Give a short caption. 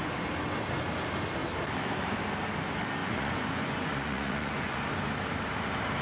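A column of heavy 8x8 military missile-launcher trucks driving past, their big diesel engines running with a continuous low drone over tyre noise.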